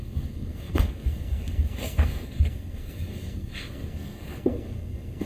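Hands handling a lying patient's head and neck for a neck adjustment: soft rubbing with a few short, sharp clicks, the sharpest about half a second in.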